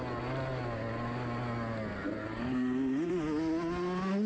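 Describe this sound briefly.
Fantic 125 motocross bike's two-stroke engine under way on the throttle, its pitch climbing and dropping with the rider's throttle and gear changes.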